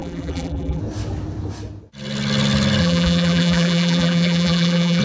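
A boat's engine drones steadily from about two seconds in, after a brief drop-out. Before that there is a lower, steady hum.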